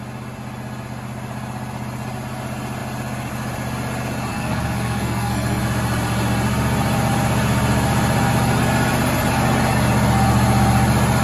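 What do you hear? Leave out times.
Wood-Mizer LT35 band sawmill running, its engine getting steadily louder as the saw head comes along the carriage.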